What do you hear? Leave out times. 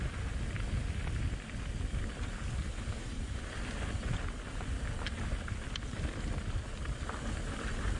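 Mountain bike coasting downhill on a dirt trail: wind buffeting the microphone over the rolling of the tyres, with a few sharp clicks from the bike.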